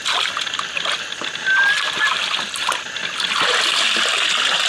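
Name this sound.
water splashing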